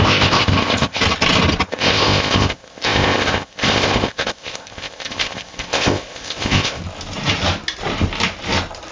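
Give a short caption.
Small hand saw rasping and scraping at the edges of a hole in an old plaster wall, cutting it square. A steady run of quick strokes comes first.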